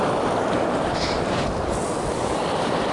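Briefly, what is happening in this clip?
Sea waves washing onto a rocky shore, a steady rush of surf, with wind buffeting the microphone.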